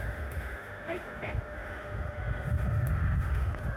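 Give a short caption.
Steady drone of several overlapping tones from kite flutes (sáo diều) humming in the wind.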